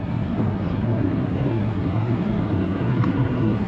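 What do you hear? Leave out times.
Steady street noise heard from a moving bicycle in city traffic.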